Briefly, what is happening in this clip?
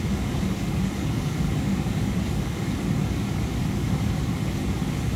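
Airliner jet engines heard from inside the cabin: a steady low rumble with a faint high whine while the plane holds on the runway.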